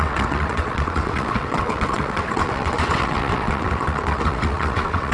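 Two basketballs dribbled at once on a gym floor: quick, uneven bounces, several a second.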